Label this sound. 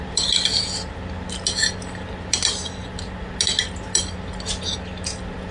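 cutlery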